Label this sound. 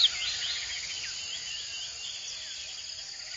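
birds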